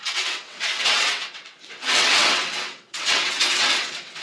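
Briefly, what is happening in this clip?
Craft supplies being rummaged through and moved about by hand: a series of rustling, scraping handling noises.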